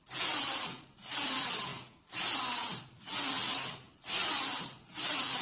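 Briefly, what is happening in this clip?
Carriage of a punch-card domestic flat-bed knitting machine slid back and forth across the needle bed, knitting a row on each pass.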